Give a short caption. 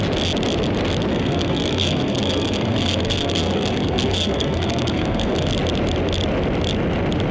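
Steady rush of wind on the microphone and road noise from a vehicle travelling along a paved road, with light rattling.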